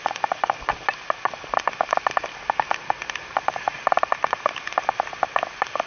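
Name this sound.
camera housing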